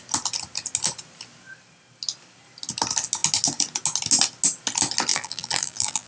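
Typing on a computer keyboard: quick runs of key clicks in two bursts with a pause of about a second and a half between them, stopping about two-thirds of the way through.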